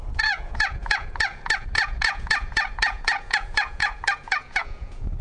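Wild-turkey yelps on a box call: a long even run of about four yelps a second, each dropping in pitch, with a scratchy edge, over a low rumble. The yelping stops about a second before the end.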